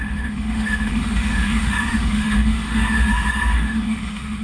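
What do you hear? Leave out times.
BMW engine running hard through an autocross course as a steady drone.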